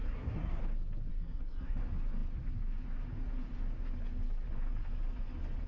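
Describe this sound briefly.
Wind buffeting the microphone while riding a mountain bike, over a steady low rumble with frequent short knocks from the bike going over the trail.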